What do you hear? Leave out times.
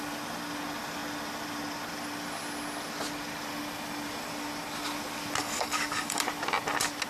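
A steady hum.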